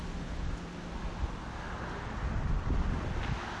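Wind rumbling on the microphone, with a car approaching along the street, its road noise growing toward the end.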